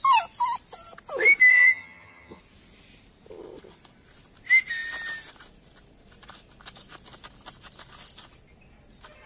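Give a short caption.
A young dog's high whining cries in a quick run of short, falling squeals.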